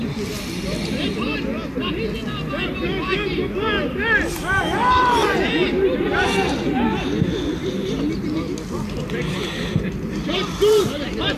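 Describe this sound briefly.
Several voices of football players and sideline spectators calling and talking over one another across an open pitch.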